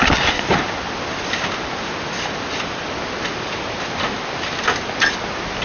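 Handling and movement noises in a wooden sauna room: a cluster of soft knocks and clicks at the start, a few faint ticks, and two sharper clicks about five seconds in, over a steady faint hiss.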